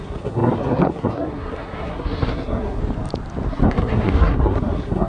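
Wind buffeting the microphone outdoors: a low, uneven rumble, strongest about three and a half seconds in, with faint indistinct voices under it.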